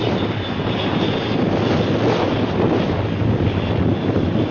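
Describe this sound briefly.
Airbus A400M transport flying past low and slow. Its four TP400 turboprop engines and eight-bladed propellers give a steady low hum under a rushing engine noise.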